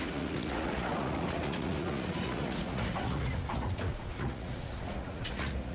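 Doppelmayr eight-seat gondola station running with a steady low machinery hum, with a string of clicks and knocks from about two and a half seconds in as a cabin is boarded and rolls through the station.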